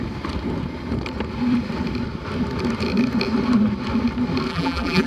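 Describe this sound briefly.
Dog sled running over a packed snow trail behind its dog team: the steady scrape and hiss of the runners.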